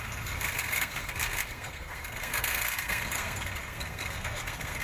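Steady rumble of a moving vehicle, its engine and tyres running on a dirt track.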